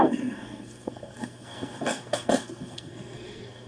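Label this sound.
keyboard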